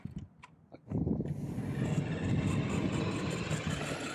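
A toy-grade New Bright RC truck driving over asphalt: its small electric motor and gears run and its tyres rub the pavement. The sound starts loud about a second in, after a short near-quiet spell.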